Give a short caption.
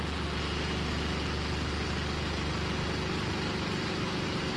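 Shale shaker running, its electric vibrator motors and vibrating screen deck making a loud, steady mechanical hum as drilling mud passes over the screens.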